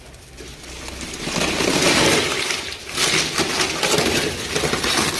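Plastic stretch wrap crackling and tearing as hands pull it open on a glass panel. The crackle starts about one and a half seconds in and carries on after a quieter start.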